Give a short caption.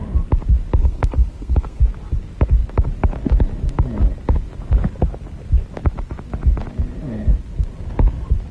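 Fingers tapping on a smartphone's touchscreen keyboard while typing, heard through the phone's own microphone.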